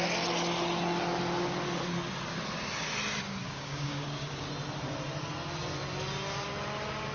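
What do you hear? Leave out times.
Classic cars' engines idling in a long queue.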